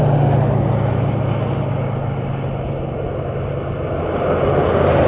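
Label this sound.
road traffic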